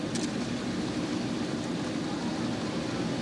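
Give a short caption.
Steady engine and airflow noise inside a jet airliner's cabin, heard at a window seat beside the turbofan engine.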